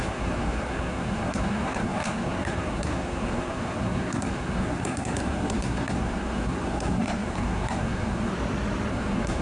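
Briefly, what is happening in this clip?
Laptop keyboard keys tapped irregularly, single clicks and quick little clusters, over a faint steady hum.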